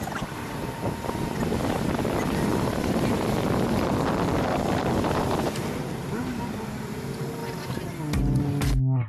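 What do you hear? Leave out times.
Car engines running in a crowded parking lot as the slowly moving car passes lines of hot rods and muscle cars.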